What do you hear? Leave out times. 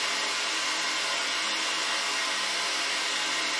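Fiber laser engraving machine running, a steady fan-like whoosh over a low hum.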